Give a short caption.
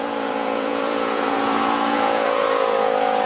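Boeing 737-800's CFM56-7B turbofan engines at taxi power.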